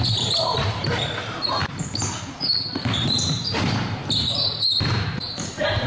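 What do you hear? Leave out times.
Basketball bouncing on a hardwood gym floor, irregular knocks, with players' voices throughout, echoing in a large gym.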